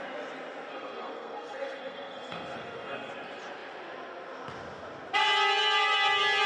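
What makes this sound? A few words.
scoreboard horn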